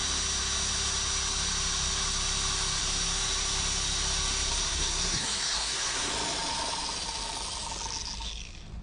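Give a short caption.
Handheld Ryobi electric drill boring a pilot hole through the car's engine-bay panel.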